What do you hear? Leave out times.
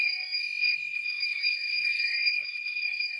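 Unipos F4000 fire alarm system sounding after its smoke detector has been triggered. The sounder gives repeated rising sweeps over a steady high-pitched tone.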